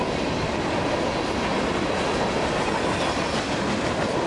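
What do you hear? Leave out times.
Freight cars of a CSX train, boxcars and tank cars, rolling past close by.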